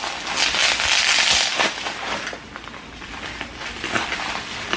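Packaging crinkling and rustling as it is handled, loudest in the first two seconds and then quieter, with a few light clicks.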